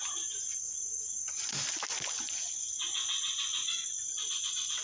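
Steady high-pitched drone of forest insects, with two sharp machete chops into a woody vine, one about two seconds in and one near the end.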